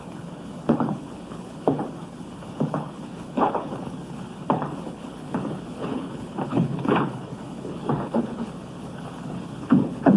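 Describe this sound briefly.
Slow footsteps on a hard floor.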